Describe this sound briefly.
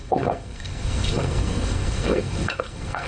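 Man drinking water from a glass close to the microphone.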